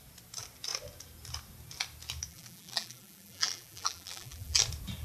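Plastic clicks of a bandaged 3x3 Rubik's-type cube as its layers are turned by hand in a repeated move sequence: short separate clacks, roughly two a second and unevenly spaced. A low rumble builds near the end.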